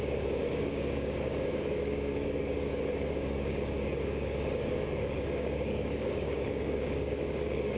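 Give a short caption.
Robin DR400 light aircraft's piston engine and propeller droning steadily in flight, heard inside the cockpit.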